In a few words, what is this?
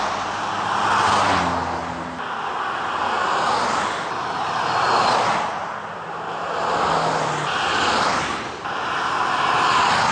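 car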